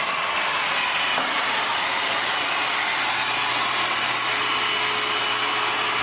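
Woodworking shop machinery running steadily: an even rushing noise with a steady high whine over it.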